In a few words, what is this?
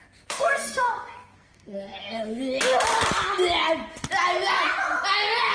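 children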